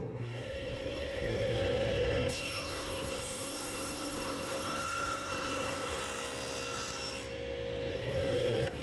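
Table saw starting and spinning up. About two seconds in, the blade cuts a tenon cheek into the end grain of a board held upright in a tenoning jig; the cut lasts about five seconds. Near the end the saw is switched off and its whine falls as the blade coasts down.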